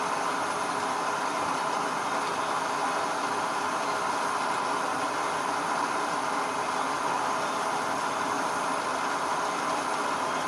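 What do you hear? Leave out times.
Manual centre lathe running steadily, its motor and gears giving a constant mechanical whine.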